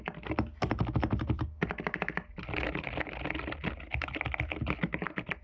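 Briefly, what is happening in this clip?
Fast typing on a mechanical keyboard, close up. It starts on the aluminium EPOMAKER MS68 with EPOMAKER Flamingo linear switches, a clacky, high-pitched kata-kata.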